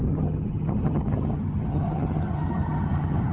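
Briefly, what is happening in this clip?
Roller coaster car running along its steel track, a steady loud rumble of the wheels with wind buffeting the rider's microphone, heard from the seat of the spinning car.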